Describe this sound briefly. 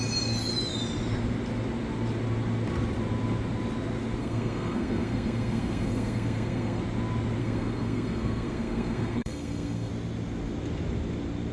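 KRL Commuter Line electric train braking to a stop.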